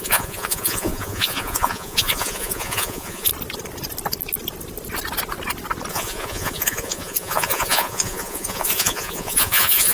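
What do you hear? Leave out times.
Close-miked eating sounds from a person eating rice and curry by hand: wet chewing, lip smacks and irregular mouth clicks, with squelches as the fingers mix rice and gravy on the plate.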